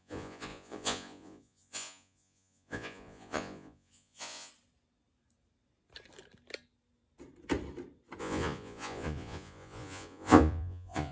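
Clicks and light metallic rattles of an RC truck's body clips being pulled off and set down on wood, then the clatter of the plastic body shell being lifted off, with a louder thump about ten and a half seconds in.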